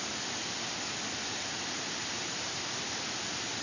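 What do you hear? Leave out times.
A waterfall rushing steadily: an even, unbroken hiss of falling water.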